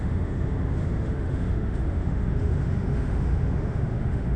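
Cruise boat's engine running steadily underway: a low, even rumble with a faint steady hum above it.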